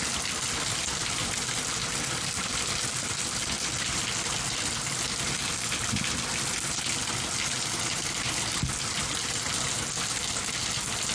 Soundscapes > Nature
Autumn downpour log-cabin Axelfors part 2
Autumn downpour on the wood terrace at log-cabin deep in the forest just outside Axelfors Sweden. Stream-flow. Close to motorway. On a windy day. Sound of rain-drops from the tile rooftop. Original field-recording.
Autumn, backwoods, downpour, field-recording, forest, log-cabin, nature, rain, rain-drops, rainstorm, rooftop, Scandinavia, Sweden, torrent, wilderness, windy, woodlands